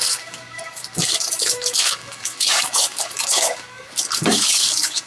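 Sports card packs and cards being handled: irregular crinkling and rustling of pack wrappers and card stock in short bursts.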